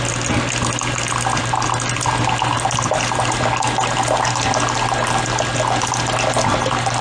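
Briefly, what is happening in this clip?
Single-serve pod brewer dispensing a thin stream of hot liquid into a ceramic mug, a steady splashing trickle over a continuous low hum from the machine.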